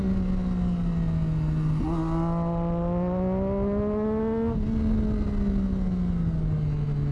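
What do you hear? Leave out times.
Sport bike engine heard from on board, its note climbing under throttle and falling away through the curves, with sudden pitch jumps at gear changes several times. Wind rushes over the microphone underneath.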